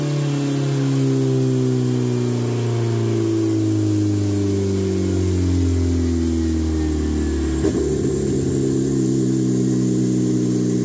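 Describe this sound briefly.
Turbocharged Suzuki Hayabusa engine on a motorcycle dyno winding down after a pull.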